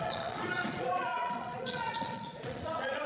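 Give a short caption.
Basketball game in a school gym: many overlapping voices of players and spectators calling and cheering, over the ball being dribbled and bouncing on the hardwood, all echoing in the hall.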